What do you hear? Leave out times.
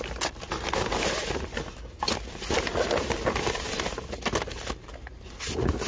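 A nonwoven shopping bag rustling and crinkling as it is handled close by, with scattered knocks and clicks of items being moved.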